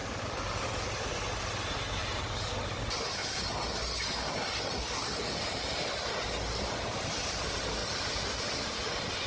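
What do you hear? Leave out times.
Pressure-washer lance hissing as it blasts water over a New Holland T5060 tractor, over a steady low mechanical hum. The mix shifts abruptly a few times.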